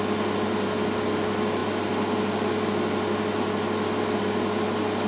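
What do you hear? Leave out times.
ECRM Stingray 52 imagesetter running steadily while it outputs a job to film, a constant hum with a steady whine.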